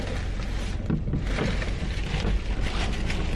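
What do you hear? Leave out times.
Rustling and clicks of a delivery bag being handled inside a parked car, over a steady low hum.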